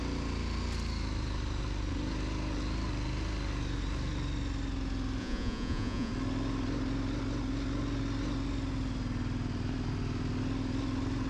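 KTM 1090 Adventure's V-twin engine running steadily under the rider, its pitch wavering slightly up and down as the throttle is worked over rough trail.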